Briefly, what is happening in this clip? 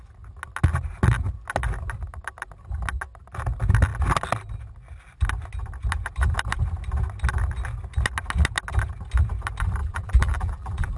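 Wind and water noise rumbling on a kayak-mounted camera, broken by frequent knocks and scrapes of handling against the kayak and mount.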